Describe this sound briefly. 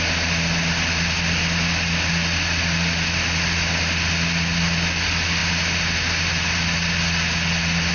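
Piper PA-28 Cherokee Warrior's four-cylinder piston engine and propeller droning steadily at full climb power just after takeoff.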